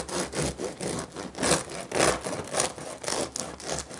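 Serrated bread knife sawing back and forth through the crisp crust of a sourdough loaf, a rasping stroke two or three times a second.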